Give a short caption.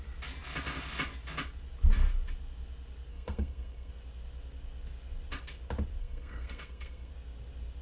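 Scattered clicks and keystrokes on a computer keyboard and mouse, over a steady low hum.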